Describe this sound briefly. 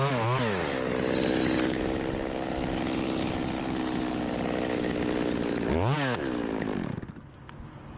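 Stihl two-stroke chainsaw revving and cutting through an oak stem, its pitch sagging under load and picking back up as the throttle is worked, over and over for most of the stretch.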